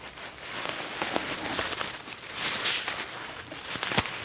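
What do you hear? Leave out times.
Tissue paper rustling and rubbing against a two-week-old kitten as its belly is stroked to make it pee after feeding, with the kitten's small cries now and then.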